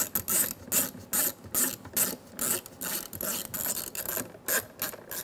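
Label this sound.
ratchet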